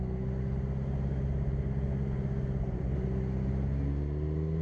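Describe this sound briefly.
Sport bike engine running at highway speed under a steady rush of wind and road noise.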